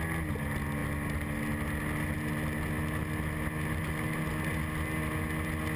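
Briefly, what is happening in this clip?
Suzuki SV650's V-twin engine at race pace with wind rushing past the onboard microphone.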